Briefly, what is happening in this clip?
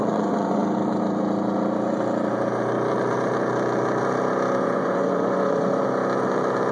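NASCAR stock car's V8 engine idling steadily.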